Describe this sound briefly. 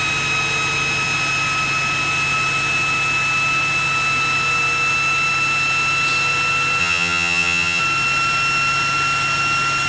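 GE Class 70 PowerHaul diesel-electric locomotive's V16 engine running hard during its self-test run-up, loading against its dynamic brake grids. A loud steady drone carries a high whine that climbs slowly in pitch as the engine works up.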